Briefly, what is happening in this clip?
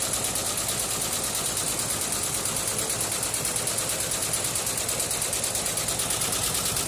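Multi-head industrial embroidery machine stitching at high speed.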